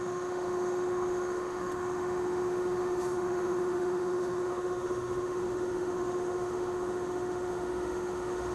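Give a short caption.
Polin tilt-bowl spiral mixer running, its electric motor and drive giving a steady hum.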